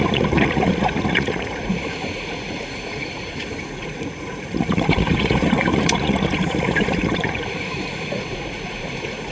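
Scuba diver's exhaled bubbles rushing and gurgling past an underwater camera housing, two exhalations a few seconds apart with a quieter inhale between. Faint crackling clicks run underneath.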